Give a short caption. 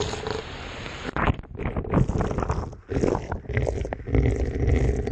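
Fountain water splashing over and onto a GoPro camera.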